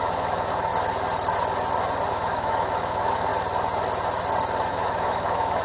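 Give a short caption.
Indesit front-loading washing machine running its final spin and drain: an even mechanical hum with a steady whine, holding at one level throughout.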